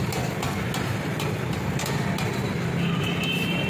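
Metal spatulas tapping and knocking on a flat steel griddle: sharp, irregular clicks roughly every half second over a steady low hum.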